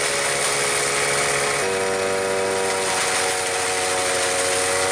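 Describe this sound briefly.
A small diesel engine driving a farm trash cutter (crop-residue shredder) runs steadily at high speed while green plant material is fed through it, its pitch dipping and recovering slightly now and then.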